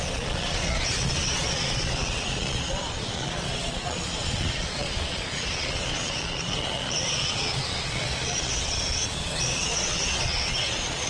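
Small electric motors of 1/10-scale M-chassis RC race cars lapping the track, a high whine that rises and falls in pitch as the cars speed up and slow down through the corners.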